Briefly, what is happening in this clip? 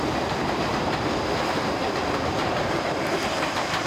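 R42 subway train pulling out and accelerating past, its wheels clattering over the rail joints with some high-pitched wheel squeal.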